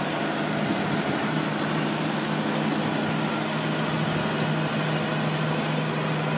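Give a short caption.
Tractor diesel engine running steadily, slowly growing louder.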